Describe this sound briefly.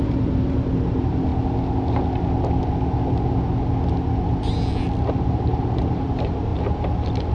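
A motor's steady low drone, with a few sharp clinks of steel anchor chain links knocking together as the chain is handled on the wooden deck.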